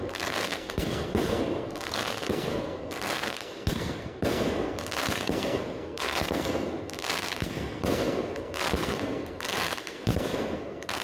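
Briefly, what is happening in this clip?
A 19-shot consumer firework cake firing.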